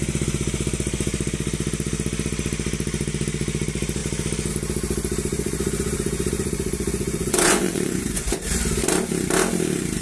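Bajaj Dominar 400's single-cylinder engine idling steadily through an aftermarket Paolucci exhaust, with an even, rapid pulsing beat. A few sharp thumps come over it in the last few seconds.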